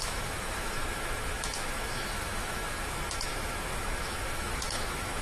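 Four faint computer mouse clicks, each a short double tick, spaced about a second and a half apart over near silence.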